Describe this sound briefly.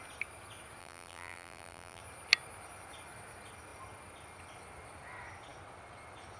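Distant Boeing 737 jet engines spooling up for take-off.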